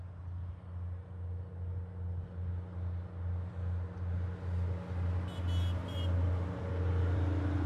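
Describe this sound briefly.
Heavy trucks passing on a highway.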